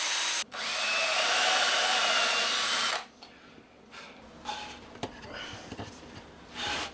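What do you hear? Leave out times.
Cordless drill boring through a small wooden block.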